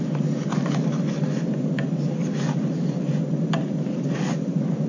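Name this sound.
screwdriver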